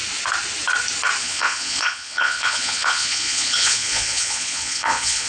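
Wooden spatula tapping and scraping against a serving spoon and frying pan, about a dozen irregular knocks as chopped onion, garlic and herbs are pushed into hot oil and stirred. A faint steady sizzle of the onion frying runs underneath.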